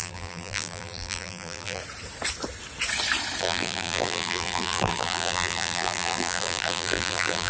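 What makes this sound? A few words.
fountain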